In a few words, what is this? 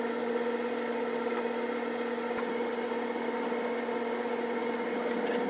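motor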